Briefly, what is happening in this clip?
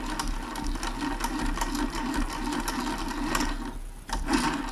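Singer 401A sewing machine's needle-bar mechanism clicking and clattering as it is turned over by hand. The mechanism has just been soaked with Tri-Flow and is freeing up after being stiff.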